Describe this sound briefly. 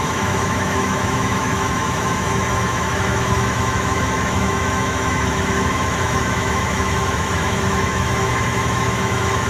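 Harrison Alpha 400T CNC lathe running under automatic feed, its spindle turning aluminium stock while the tool takes a 0.2 mm-deep parallel turning pass. The machine hum is steady, with several steady whining tones held throughout.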